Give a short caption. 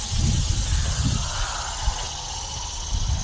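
A steady high drone of insects in the summer trees and grass.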